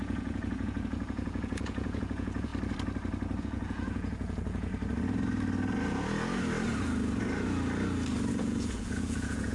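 CFMoto 1000 ATV's V-twin engine running steadily at low revs, then revving up and down and getting louder for about four seconds from about halfway in, before settling back.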